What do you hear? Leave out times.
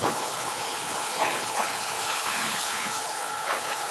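Pressure washer spraying a plastic car fender liner: a steady motor whine under the hiss of the water jet. It cuts out with a falling pitch and starts again several times as the trigger is released and squeezed.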